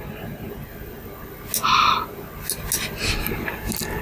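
Computer mouse clicking: about five sharp single clicks spread unevenly over a few seconds, with a short soft rustle about two seconds in.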